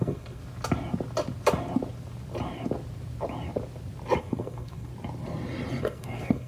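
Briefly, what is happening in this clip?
A person sipping and swallowing a glass of carbonated soda.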